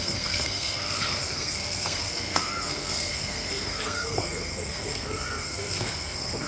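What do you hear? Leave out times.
Outdoor dawn ambience: a steady high chirring of crickets or other insects.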